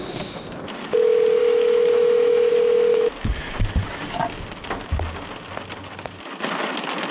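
A steady single-pitched tone held for about two seconds, followed by a few scattered sharp clicks and knocks.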